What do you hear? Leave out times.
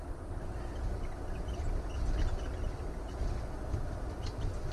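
Cabin noise of a Thor Vegas motorhome driving at town speed: a steady low rumble of engine and road, with small ticks now and then.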